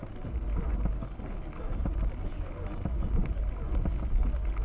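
Inside the cabin of an Audi A6 C5 2.5 TDI quattro estate driving over rough dirt: a steady low rumble from the V6 diesel and tyres, with frequent irregular knocks and rattles as the car goes over bumps.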